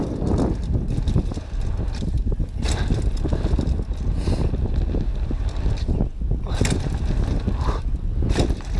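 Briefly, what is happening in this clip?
Downhill mountain bike ridden fast over a rough gravel and dirt trail, heard through the rider's action camera: continuous tyre noise on loose gravel with frequent clattering as the bike rattles over bumps, and wind on the microphone.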